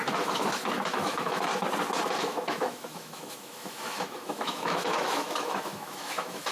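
Rustling and clicking of small objects being rummaged through and handled in a bag, in two bursts with a lull in the middle.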